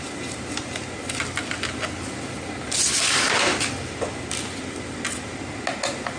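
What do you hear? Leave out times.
Scattered small clicks and taps of gloved hands handling parts and cable connectors inside an opened MacBook Pro laptop.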